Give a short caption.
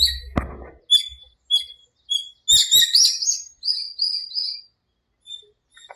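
Small songbirds chirping in a city park at dawn.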